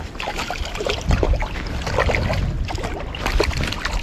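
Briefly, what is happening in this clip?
Creek water running, with irregular small splashes and clicks close by.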